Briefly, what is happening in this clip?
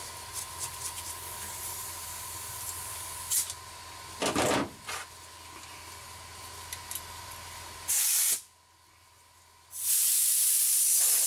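Garden-hose spray nozzle hissing as water is sprayed onto the cured fiberglass patch of a Jeep hardtop.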